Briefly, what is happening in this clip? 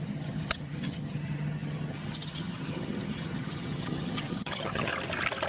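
Shells of hard-boiled eggs crackling and crinkling as they are peeled by hand, small scattered clicks over a steady low background rumble.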